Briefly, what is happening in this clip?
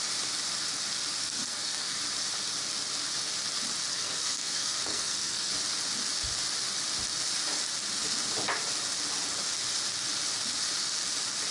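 Rice and chicken pieces sizzling in a frying pan as the rice toasts before the stock goes in, a steady frying hiss.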